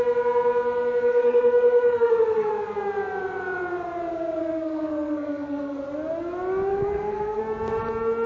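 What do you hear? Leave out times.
Outdoor warning sirens sounding the wavering attack signal of a weekly test.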